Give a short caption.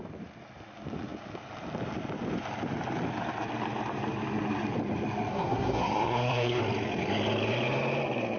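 1970 Pontiac GTO's 400 cubic-inch (6.6-litre) V8 with Edelbrock intake and carb and Flowmaster exhaust, heard as the car drives past.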